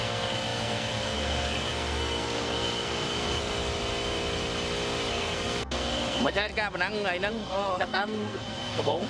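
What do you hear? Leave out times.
Rally pickup's engine running steadily at idle.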